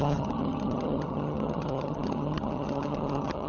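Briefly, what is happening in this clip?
BMW E92 M3's V8 engine pulling hard, its note rising steadily as it accelerates.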